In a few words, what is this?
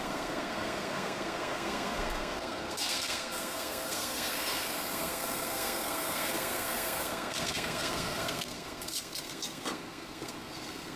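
factory machinery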